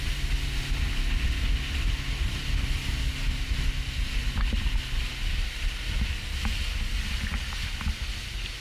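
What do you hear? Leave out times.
A dive boat's motor running at speed, with wind and spray on the microphone.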